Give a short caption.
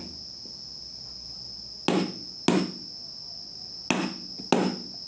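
A stone knocking on the hard shell of a massala fruit (Strychnos spinosa) to crack it open.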